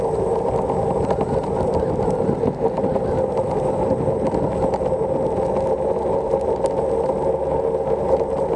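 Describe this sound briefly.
Xiaomi Mijia M365 electric scooter riding on a wet road: the hub motor's whine rises in pitch as it speeds up, holds steady while cruising.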